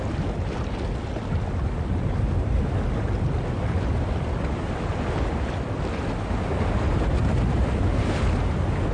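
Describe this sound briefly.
Ocean waves splashing and washing in.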